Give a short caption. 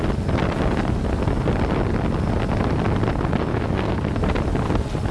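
Wind noise on the onboard GoPro microphone of a flying DJI Phantom 2 quadcopter, mixed with the buzz of its propellers.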